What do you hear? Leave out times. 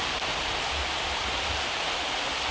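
Small forest stream running steadily, water splashing over stones into a shallow pool.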